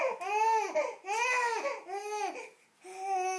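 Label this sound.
baby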